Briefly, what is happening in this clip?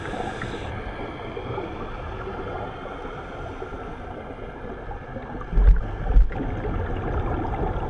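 Underwater sound through a camera housing during a scuba dive.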